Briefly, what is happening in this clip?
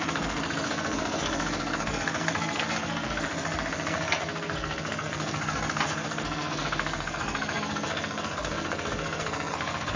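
Quick G3000 Zeva two-wheel hand tractor's single-cylinder diesel engine running steadily under load as it pulls a plough through dry soil, with a regular chugging beat.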